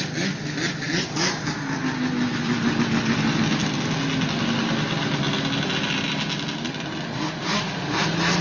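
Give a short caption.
Racing snowmobiles' two-stroke engines running and revving loudly.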